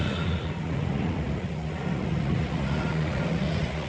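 A steady low hum with a rumbling background noise, unchanging throughout.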